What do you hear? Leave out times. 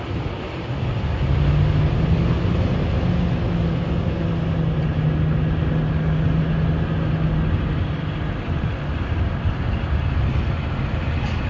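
Diesel semi trucks hauling shipping containers and empty container chassis roll past close by, one after another, engines running with tyre and road noise.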